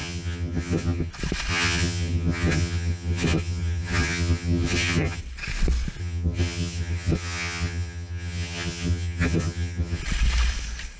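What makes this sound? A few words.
skiing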